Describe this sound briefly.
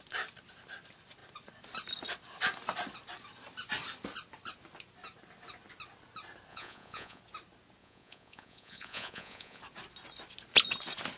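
A small terrier playing tug-of-war with a plush toy.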